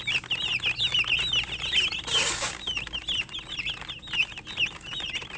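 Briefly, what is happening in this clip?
A crowd of baby chicks peeping continuously in a dense, high-pitched chorus of short overlapping cheeps.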